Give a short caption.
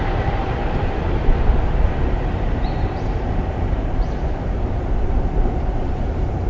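A train passing close by.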